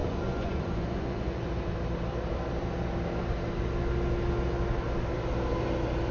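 Rollback tow truck's engine running steadily with the PTO engaged to drive the hydraulic pump, a low hum with a held tone; the sound shifts and gets louder near the end.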